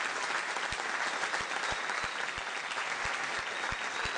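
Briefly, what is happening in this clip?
Audience applauding steadily: continuous clapping at the close of a concert piece.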